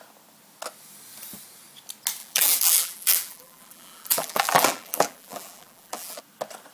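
Adhesive tape pulled off the roll and torn, in two noisy bursts about two and a half and four and a half seconds in, with a few light clicks from a plastic SIM card carrier being handled.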